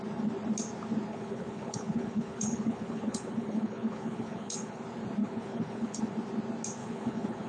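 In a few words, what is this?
computer mouse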